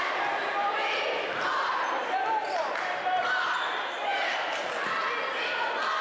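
Basketball dribbled on a hardwood gym floor, over a continuous hubbub of crowd and player voices echoing in a large gym.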